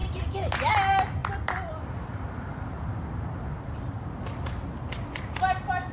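A few sharp handclaps about half a second in, together with a short high-pitched cheer that falls in pitch. Then only a low, steady background until a rhythmic chanted voice starts near the end.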